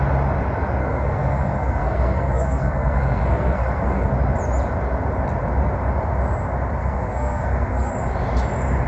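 Steady low outdoor rumble with a few faint, short, high bird chirps scattered through it.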